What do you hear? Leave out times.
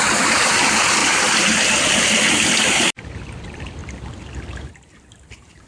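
Rainwater runoff pouring through a street storm drain grate: a loud, steady rushing of water.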